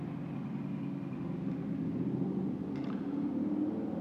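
A steady low mechanical hum, one of its tones edging slightly higher in the second half, with a faint click about three seconds in.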